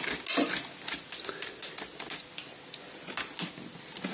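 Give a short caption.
TT:120 scale plastic model-railway turntable deck being turned by hand, giving irregular clicks and ticks.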